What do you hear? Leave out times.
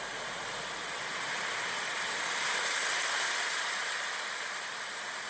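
Sea waves washing onto a sandy beach.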